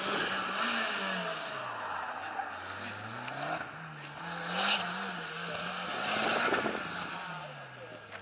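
Mitsubishi Lancer Evolution X's turbocharged 2.0-litre four-cylinder engine working hard through a cone gymkhana course. Its pitch rises and falls several times as the car accelerates out of turns and slows into them, over steady tyre noise, with a brief sharp sound about five seconds in.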